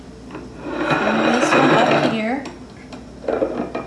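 The glass base of a tall Christmas-bulb topiary scraping as it is slid across a granite countertop, a rough grinding sound lasting about a second and a half and starting about a second in.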